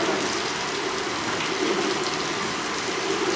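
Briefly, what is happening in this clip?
Steady rushing hiss of water spraying from a fire hose, like heavy rain.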